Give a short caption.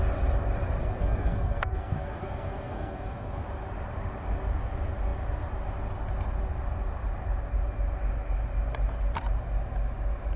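Diesel engine of an S200 shunting locomotive working under load as it hauls a dead ST40s locomotive past, a loud pulsing low rumble with wheel noise on the rails.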